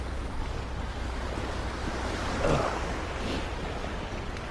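Small waves washing onto a shell-and-gravel shoreline, with a steady wind rumble on the microphone.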